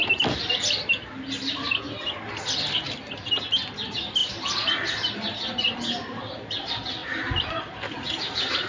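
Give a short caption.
A group of young chicks peeping constantly, with many short, high peeps overlapping one another.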